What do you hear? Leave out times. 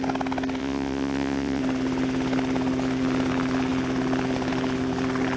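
A600 Talon light helicopter hovering low over the ground, engine and rotor running with a steady drone over a low pulsing rotor beat.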